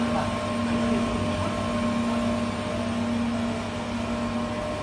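Automatic pipe-elbow welding machine welding a steel elbow seam: a steady electrical hum with a held droning tone.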